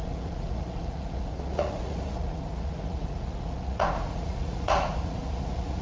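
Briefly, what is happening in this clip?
Hex key and small screws clicking and ticking against a motorcycle windscreen's plastic mounting bracket as the screen bolts are tightened, in scattered sharp clicks.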